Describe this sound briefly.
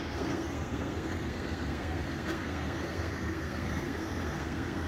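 Radio-controlled street stock race cars running on an indoor dirt oval: faint high electric-motor whines rise and fall as the cars pass, over a steady rumble of hall noise.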